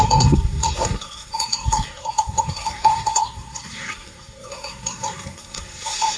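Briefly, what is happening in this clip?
Small bells on grazing sheep clinking irregularly, many quick ringing strikes at one pitch as the sheep move their heads while feeding.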